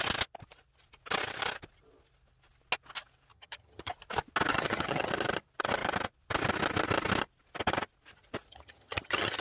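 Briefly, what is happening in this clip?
Ball-peen hammer beating a sheet-steel floor panel on a sandbag, dishing a recess around a body mount hole so the mount washer sits flush.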